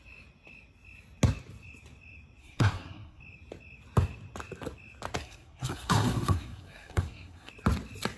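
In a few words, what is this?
basketball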